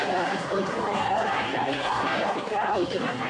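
A small football crowd chattering and calling out, many voices overlapping, with no one voice standing out.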